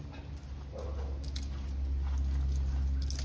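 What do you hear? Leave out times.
Scattered small crunches and clicks of dry leaves underfoot and hands handling the rope, over a steady low hum.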